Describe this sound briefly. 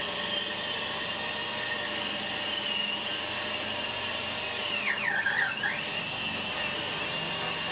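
Band saw driven by a 2 HP three-phase motor on a variable frequency drive, ripping a thick sugar maple slab with a 3/16-inch 10 TPI blade: a steady high whine over the cutting noise.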